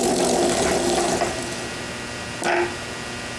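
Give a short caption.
A pair of plastic bevel gears spun fast under load by the gear tester's motors: a steady whir with a fast, even rattle of the teeth meshing.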